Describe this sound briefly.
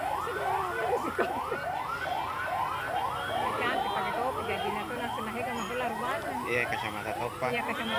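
Ambulance siren sounding a fast yelp.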